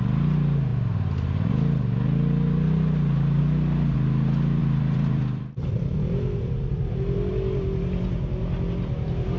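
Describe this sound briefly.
Off-road vehicle engine under load, its revs rising and falling over and over.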